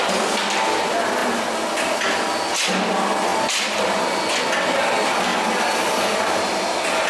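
Hydraulic die-cutting press running as it stamps discs out of a sandpaper sheet: a steady machine hum with sharp, irregular knocks as the cutting head strikes.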